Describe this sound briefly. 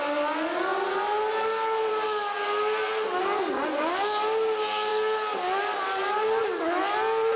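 Small red buggy's engine revving hard while it drifts in tight doughnuts. The engine is held at high revs.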